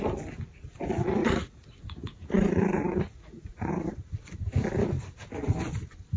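Pomeranian puppy growling in play while it carries a plush toy in its mouth: about seven short growls in a row, each under a second.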